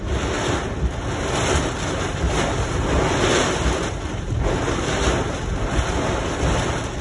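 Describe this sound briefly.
Heavy rain falling on a car's roof and windshield, heard from inside the cabin as a steady, dense hiss.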